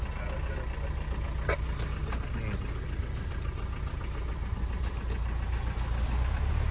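Land Rover Defender's engine running steadily, heard from inside the cabin as it drives into deep floodwater. It gets a little louder near the end.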